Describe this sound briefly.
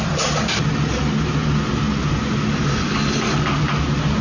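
Steady low rumble of a working ramen kitchen, with a few sharp clinks and knocks scattered through, about seven in all.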